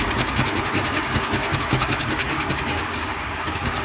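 Coin scratching the coating off a paper scratch-off lottery ticket, in rapid back-and-forth strokes that pause briefly a little after three seconds in.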